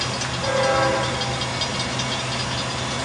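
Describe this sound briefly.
GE Evolution-series diesel-electric locomotive approaching with its V12 engine running steadily under load.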